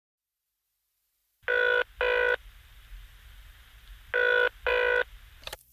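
Telephone ringing in the British double-ring pattern, two double rings, with a thin, band-limited sound as if heard over a phone line. A low hum runs under the rings, and a short click near the end is the call being picked up.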